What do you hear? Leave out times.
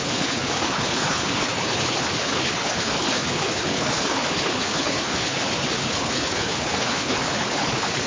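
A steady, even hiss that holds at one level throughout, with no distinct events.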